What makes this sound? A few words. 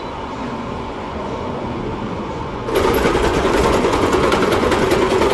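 robot servos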